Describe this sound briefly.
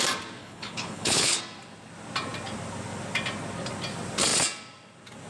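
Air impact wrench rattling in about half a dozen short bursts, spread over the first two thirds, over a steady workshop hum.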